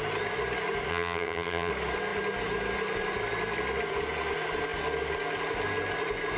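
KitchenAid stand mixer running steadily, its whisk beating egg whites into stiff peaks, with an even motor whir and a steady whine above it.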